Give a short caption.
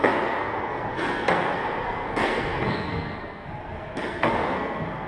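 Squash ball being hit with racquets and smacking off the court walls in a rally.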